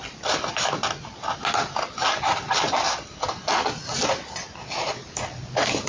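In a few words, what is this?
scissors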